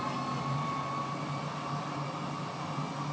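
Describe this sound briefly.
River tour boat's engine running underway.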